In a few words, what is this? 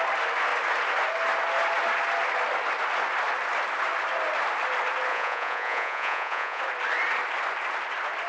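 applause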